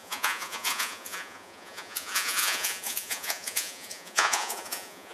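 Plastic yogurt tub lid being pulled off and handled: clusters of light clicks and crinkling rustles, then one sharper knock near the end as something is set down on the counter.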